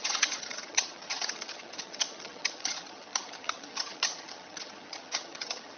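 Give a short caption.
QiYi MoFangGe Master Pyraminx, a stickerless plastic twisty puzzle, being turned by hand: its plastic pieces click as the layers turn, in irregular quick runs of clicks with short pauses between them.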